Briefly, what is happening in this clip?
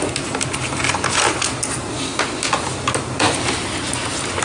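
Irregular small clicks and taps of a screwdriver turning out screws on a laptop's plastic bottom case, with the laptop handled on a hard surface.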